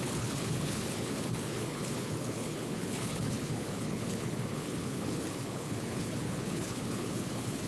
Wind in the marram grass at Newborough / Niwbwrch, recorded with a Zoom H4n recorder and Rode wind muff and tripod. Bass cut EQ applied.
Llanfairpwllgwyngyll, UK